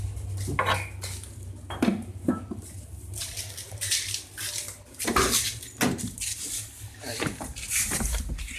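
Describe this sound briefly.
Handling noises: scattered clinks and knocks with stretches of rustling, over a steady low rumble.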